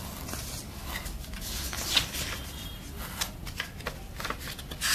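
Bubble wrap and packaging rustling and crinkling in a run of short, irregular crackles as hands rummage through a cardboard box, with one sharper crackle about two seconds in.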